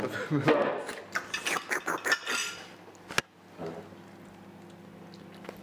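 Cutlery clinking and scraping on plates as food is served at a table, busiest in the first half. A single sharp click a little past halfway, then only a steady low hum.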